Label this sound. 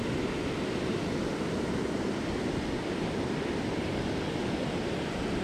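river water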